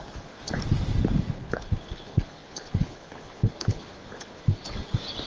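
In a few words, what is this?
footsteps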